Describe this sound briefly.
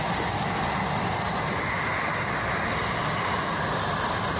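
Handheld electric heat gun running, its fan blowing a steady stream of hot air as it is passed over vinyl wrap to shrink and set it down.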